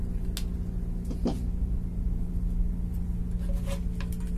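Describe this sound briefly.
A steady low electrical hum, with a few short clicks and taps from speaker wires being handled and connected.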